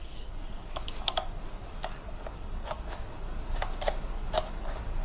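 Light plastic clicks, irregular, about one or two a second, from fingers working the buttons of an RC pistol-grip transmitter and handling the plastic body of a WPL 1/16 toy truck. A short faint high beep sounds just after the start, and a low steady hum runs underneath.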